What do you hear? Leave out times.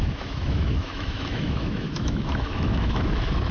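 Wind buffeting the camera's microphone in an uneven low rumble, mixed with the tyres of a Yeti SB5 mountain bike rolling over a dirt singletrack while descending, with a few brief clicks and rattles from the bike.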